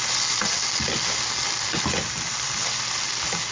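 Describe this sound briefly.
An egg frying in hot oil in a frying pan, crackling with many small pops.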